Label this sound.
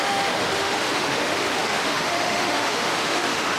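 ocean surf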